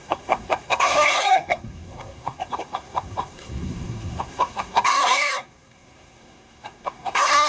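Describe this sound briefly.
Backyard chickens.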